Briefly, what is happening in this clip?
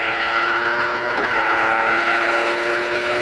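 Wolf Thunder E2-SS sports prototype's 1000 cc motorcycle-derived engine at racing revs. Its pitch rises and falls as the car lifts and gets back on the throttle through the bends.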